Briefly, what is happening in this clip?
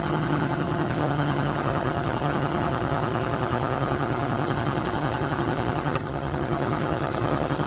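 A 2013 Honda CB500X's parallel-twin engine through a Staintune exhaust, ridden on a rough dirt road.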